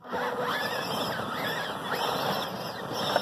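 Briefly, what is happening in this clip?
Electric motors and gearboxes of a 24-volt 4x4 ride-on toy truck whining as it drives and plows snow, the whine wavering as it works.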